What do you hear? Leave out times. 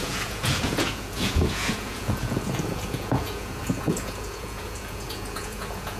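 Cats eating from floor bowls: irregular wet clicks and smacks of tongue and mouth on food and bowl.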